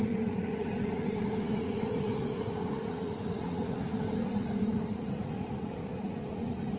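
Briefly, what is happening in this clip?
An electric freight train passing slowly, with a WAG-9HC electric locomotive at its head. The locomotive's steady hum fades as it draws away, over the continuous rumble of open freight wagons rolling along the track.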